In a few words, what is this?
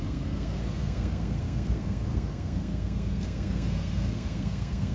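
boat engine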